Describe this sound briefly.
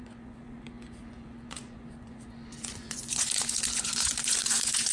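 Trading card pack wrapper being handled, with a couple of light clicks.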